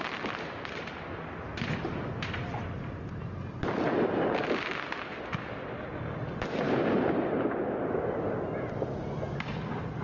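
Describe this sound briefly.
Firework mortars going off again and again.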